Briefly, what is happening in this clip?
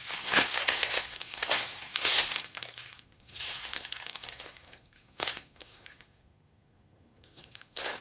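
Clear plastic packaging crinkling as the strip bags of diamond painting drills and the canvas's plastic cover are handled. It comes and goes unevenly.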